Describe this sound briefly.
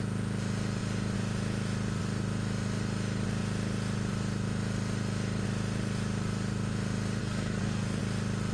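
A few clicks.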